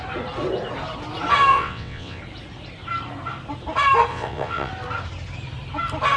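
Chickens clucking, with three louder bursts about two and a half seconds apart.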